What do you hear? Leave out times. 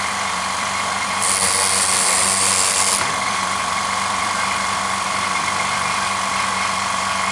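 Pneumatic hand engraver (Andu Engraver) hammering its graver into a metal Harley-Davidson engine cover while cutting an outline.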